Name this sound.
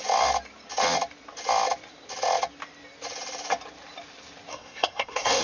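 sewing machine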